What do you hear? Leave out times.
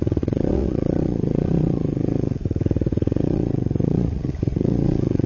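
2011 Husqvarna TE 449 single-cylinder four-stroke dirt bike engine running under way, its pitch rising and falling with the throttle. A few sharp knocks and clatter come through as the bike goes over bumps.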